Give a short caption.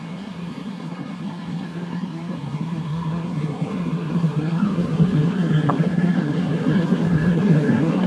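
Airbus A320 turbofan engines heard from the cabin over the wing, spooling up to takeoff power: a low hum.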